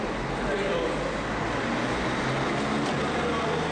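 Glass landing doors of an Otis traction lift sliding shut, worked by a door operator set below the doors, with a steady low mechanical hum under distant background voices.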